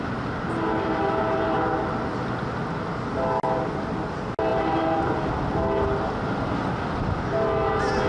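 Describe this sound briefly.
Diesel freight train passing, wheels on the rails with a steady rumble.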